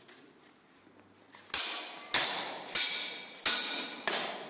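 Steel swords striking in full-contact armoured sword fighting: five sharp, ringing metal clashes about two-thirds of a second apart, starting about one and a half seconds in, each ringing out before the next.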